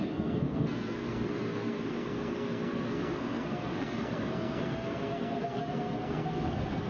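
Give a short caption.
Keikyu electric trains at a station: a train pulling out with rising whines from its traction motors as it gathers speed, over steady running and wheel noise.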